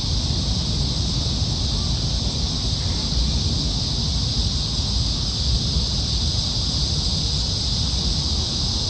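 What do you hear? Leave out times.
Steady high-pitched chorus of insects, over a low rumble.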